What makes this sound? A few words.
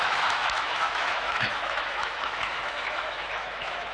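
applause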